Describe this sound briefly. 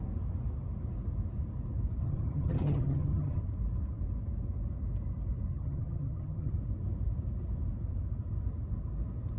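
Semi-truck engine and road noise heard from inside the cab while driving: a steady low rumble.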